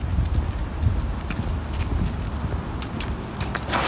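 Footsteps of a person and a leashed dog on a dirt path strewn with dry leaves: soft steady thuds, then a few light clicks and a short rustle near the end.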